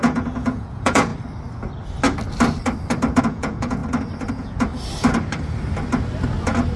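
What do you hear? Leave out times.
A hand tubing cutter being turned around a copper pipe to cut it: irregular clicks and metallic scraping from the cutter wheel and rollers on the pipe.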